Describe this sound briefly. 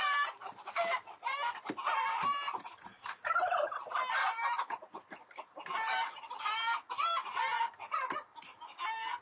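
A flock of chickens clucking and calling almost without pause, one short pitched call after another.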